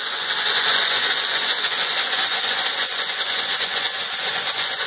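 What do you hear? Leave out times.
Black Cat 'Flashing Signals' ground fountain firework hissing steadily as it burns.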